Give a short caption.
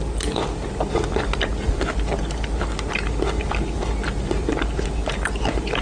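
Close-up chewing of a chocolate-coated strawberry: the crisp coating crunches in many small, irregular crackles as it is chewed with the mouth closed.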